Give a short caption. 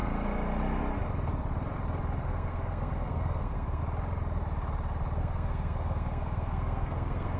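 TVS Apache RR 310's single-cylinder engine running steadily while the motorcycle is ridden along the road, with road and wind noise.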